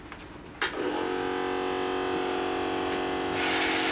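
Battery-operated tin toy robots switched on: a click about a second in, then a steady whirring of their small electric motors and gears. A hissier mechanical noise joins near the end.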